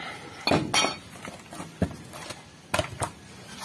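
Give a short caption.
Small metal chainsaw parts and hand tools clinking and knocking as they are picked up and handled during reassembly: a handful of sharp separate clinks.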